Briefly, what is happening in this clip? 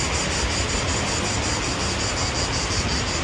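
Steady rushing roar of the Marmore Falls (Cascata delle Marmore) pouring down, with insects trilling in a fast, even pulse high above it.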